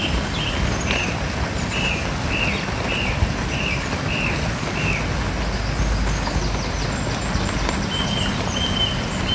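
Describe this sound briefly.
Nightingale singing: separate phrases of quickly repeated short notes and a held whistled note, with pauses between, over a steady background hiss.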